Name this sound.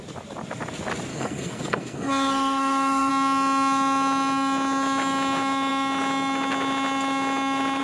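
train horn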